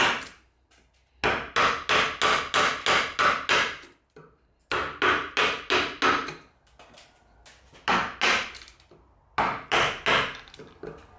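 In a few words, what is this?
mallet and chisel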